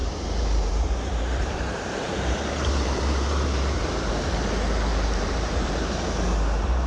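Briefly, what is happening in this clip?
Steady rush of churning white water, with wind rumbling on the microphone.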